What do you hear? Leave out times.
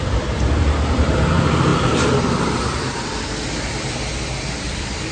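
2006 New Flyer electric trolleybus running, heard from inside: a steady road rumble with a faint motor whine that drifts in pitch. Later come swells of noise that fit tyres on wet pavement as the bus pulls away.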